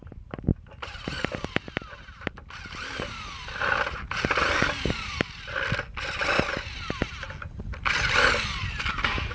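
Power screwdriver running in short bursts, about five, each a second or so long, as it backs out the cross-head screws from the plastic base of an electric takoyaki maker. Sharp clicks and rattles of screws and plastic come between the bursts.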